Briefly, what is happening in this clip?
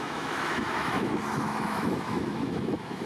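Wind buffeting the microphone over the steady running of a BVG Class A3 U-Bahn train crossing an elevated viaduct, with road traffic under it.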